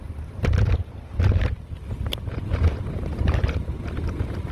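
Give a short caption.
Riding a bicycle along a paved path: wind buffeting the microphone over tyre rumble, with clicks and rattles over bumps.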